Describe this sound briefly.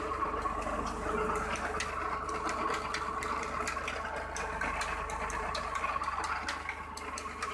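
Fiat 480 tractor's diesel engine running steadily while driving a tube-well pump through its PTO shaft.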